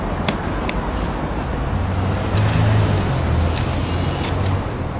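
Street traffic noise with a motor vehicle passing close. Its low rumble swells from about two seconds in, peaks around three seconds and fades before the end, with a thin high whine over it.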